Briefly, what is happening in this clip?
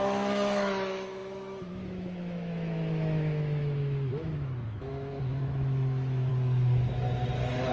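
Triumph Street Triple RS inline-three engine through an Arrow exhaust, accelerating and shifting up.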